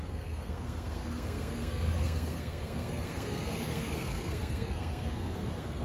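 Steady city street noise: a low rumble with an even hiss over it, from traffic on wet roads.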